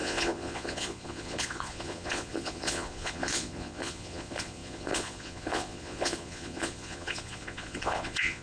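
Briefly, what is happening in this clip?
A person eating close to the microphone: irregular bites, crunches and chewing clicks.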